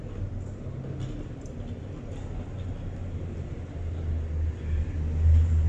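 Street traffic: a low engine rumble that swells from about three and a half seconds in, as of a heavy vehicle close by.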